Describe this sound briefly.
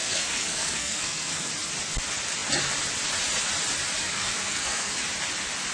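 Thin marinated steaks sizzling in a hot cast-iron skillet.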